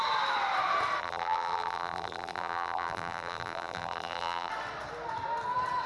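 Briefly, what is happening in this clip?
Indoor volleyball play in a large, echoing sports hall: scattered sharp ball hits and bounces, with players and spectators calling out and several brief high-pitched squeaks.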